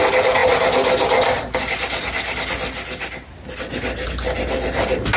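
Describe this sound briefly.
Felt-tip marker scribbling on paper in fast back-and-forth strokes, colouring in a large area.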